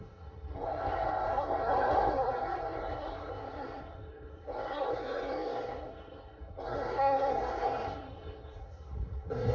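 Diesel locomotive air horn sounding a multi-note chord as the train approaches a grade crossing. It gives four blasts: one long, two shorter and a brief one near the end, over a low steady rumble.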